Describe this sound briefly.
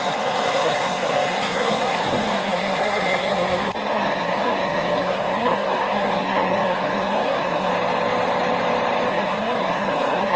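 Gear hobbing machine cutting teeth into a steel pump shaft gear, running steadily with a constant mechanical hum and whine. Under it is the even hiss of cutting oil flooding the cut.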